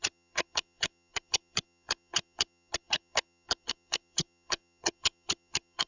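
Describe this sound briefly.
Small magnetic balls clicking as they snap onto one another one at a time.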